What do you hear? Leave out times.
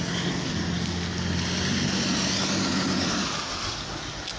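Stuck pickup truck's engine revving in four-wheel drive while the wheels spin without getting out.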